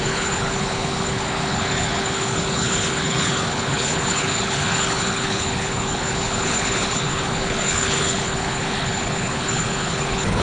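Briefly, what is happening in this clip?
Aircraft turbine engines idling on the tarmac: a steady whine with a low hum and a thin high whistle.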